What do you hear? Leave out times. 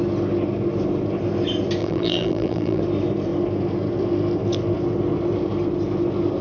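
Front-loading washing machine in its wash phase: the drum motor hums steadily while sudsy water and laundry slosh inside, with scattered small splashes and clicks.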